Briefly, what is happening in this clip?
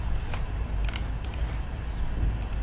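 Computer mouse clicking: about four pairs of short, sharp clicks, each a button pressed and released, over a faint low hum.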